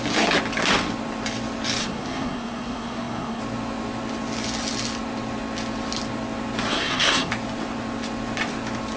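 Small handling noises: scattered clicks and brief rustles as a resistor and multimeter test leads are picked up and handled, with the loudest click about a second in. A steady electrical hum sits underneath.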